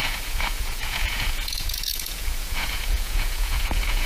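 Light metallic clicks and clinks of tools and engine parts being handled, with a brief cluster of sharper clinks about two seconds in, over a low steady hum.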